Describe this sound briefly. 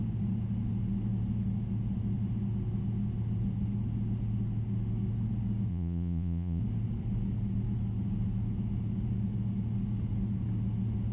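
Steady cabin drone of a Boeing 777-300ER: its GE90 engines and the airflow, a constant low hum with no change in pitch or level.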